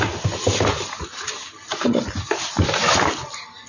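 A cardboard shoe box being handled and opened by hand: an irregular string of sharp knocks and taps with rustling, scraping cardboard between them.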